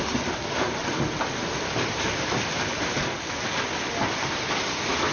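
Hailstorm: heavy rain and hail falling on a garden, a dense steady hiss sprinkled with many small ticks of impacts.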